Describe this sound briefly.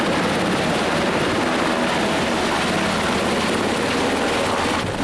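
Black Hawk military helicopter flying in low to land, its rotors and turbine engines running loudly and steadily.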